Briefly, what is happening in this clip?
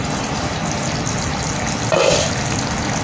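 Thick chicken gravy simmering in a kadhai, a soft steady bubbling.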